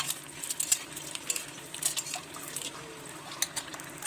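Metal spatula clinking and scraping against an aluminium kadai as it turns boiled eggs frying in hot oil, a few sharp clinks over a steady sizzle.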